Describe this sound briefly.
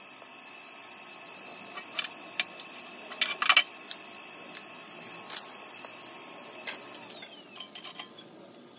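Welding on a steel hot-rod frame.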